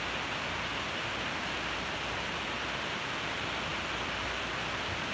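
Steady, even hiss with no distinct sounds standing out of it.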